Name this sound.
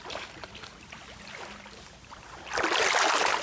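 water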